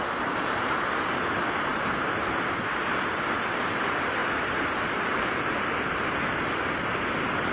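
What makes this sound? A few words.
waterfall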